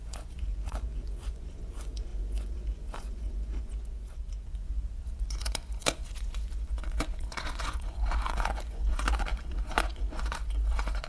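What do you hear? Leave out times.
Close-miked biting and chewing of dry grey clay.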